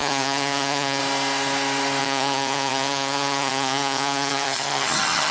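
Arena goal horn sounding one steady held chord over a cheering crowd, for a home-team goal; the horn stops about four and a half seconds in and the crowd noise carries on.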